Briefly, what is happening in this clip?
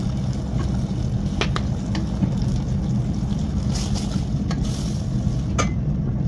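A spoon stirring and scraping thick tomato sauce in a stainless steel pot, with occasional sharp clinks of metal against the pot, over a steady low hum.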